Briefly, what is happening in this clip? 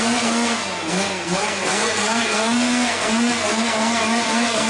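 An engine revving.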